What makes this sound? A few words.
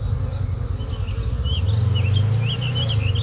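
honey bee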